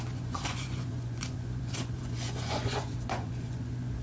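Hands handling a book-cover purse of hardback boards and fabric: light rustles and taps as it is turned over, with one sharper click a little after three seconds, over a steady low hum.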